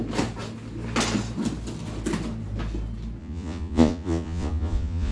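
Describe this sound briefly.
Cardboard box being opened by hand: packing tape ripped and brown paper wrapping torn and crumpled, with cardboard flaps rustling, in an irregular run of rips and rustles.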